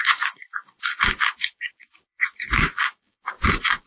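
Guinea pig chewing on a corn cob up close: an irregular run of crisp crunches as it bites off and chews kernels, the heaviest crunches in the second half.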